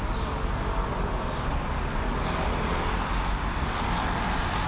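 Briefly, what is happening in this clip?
Steady low rumble of vehicle running noise.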